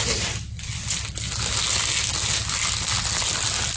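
The plastic cover film on a diamond-painting canvas crinkling irregularly as the canvas is handled.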